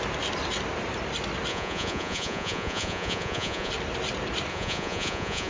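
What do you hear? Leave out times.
A small hand-held blade scraping lettering into the black painted shaft of a javelin: runs of quick, fine scratching strokes with short pauses between them.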